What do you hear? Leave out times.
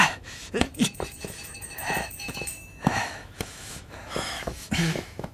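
A man's grunts, gasps and heavy breaths of exertion as he grapples with a padded punching dummy.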